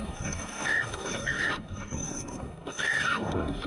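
Wind and water rushing past a heeled sailboat during a tack, swelling in two louder surges with brief high-pitched squeals.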